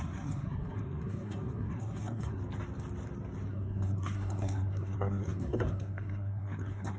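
A vehicle engine idling steadily, a low even hum, with scattered light knocks and scuffs over it. It fades out near the end.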